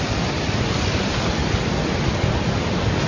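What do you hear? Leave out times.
Niagara's Horseshoe Falls pouring into the gorge: a deep, steady, unbroken rush of falling water.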